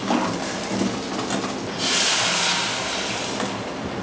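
Okra and shallots frying in oil with chilli powder in a steel kadai, stirred with a spoon. About two seconds in, water goes into the hot pan and it hisses loudly, then the hiss dies down.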